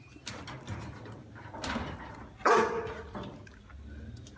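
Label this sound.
dog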